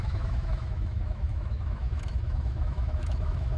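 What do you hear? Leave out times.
ČSD class T 478.1 'Bardotka' diesel locomotive pulling a passenger train past, its diesel engine working under load with a heavy low rumble.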